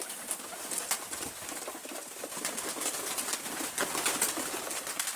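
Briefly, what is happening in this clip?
A large flock of pigeons feeding at troughs, cooing, with wings flapping and many small clicks and rustles.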